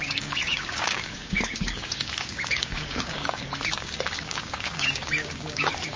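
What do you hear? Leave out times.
Ducklings dabbling with their bills in muddy shallow water: a steady run of quick wet clicks and splashes, with short high calls now and then.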